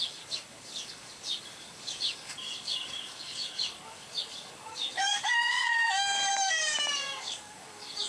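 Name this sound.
rooster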